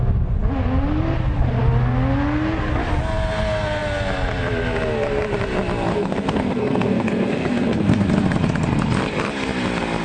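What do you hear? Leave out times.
Suzuki GT550 two-stroke three-cylinder engine on a motorcycle riding up.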